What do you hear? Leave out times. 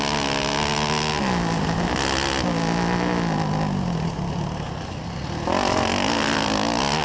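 Yamaha YZ400F motocross bike's single-cylinder four-stroke engine revving hard under race load, its pitch climbing and falling again and again as the rider works the throttle and gears.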